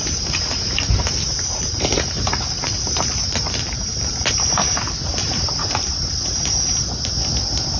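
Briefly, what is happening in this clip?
Crickets or other insects chirring steadily in a high-pitched, slightly pulsing chorus, with scattered small clicks and knocks throughout.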